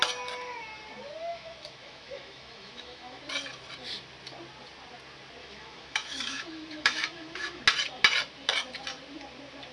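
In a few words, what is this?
spoon on plate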